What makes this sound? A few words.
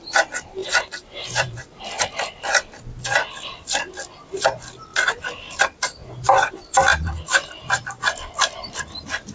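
chopping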